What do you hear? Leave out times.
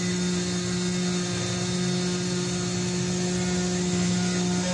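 Stone CNC router's water-cooled spindle running steadily as its bit cuts wet marble: a steady hum with overtones over a hiss.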